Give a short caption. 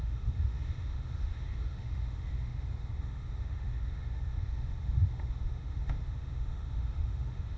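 Steady low rumble, like wind buffeting the microphone.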